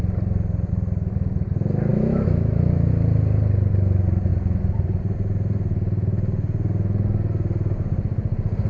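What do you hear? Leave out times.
Motorcycle engine running under way.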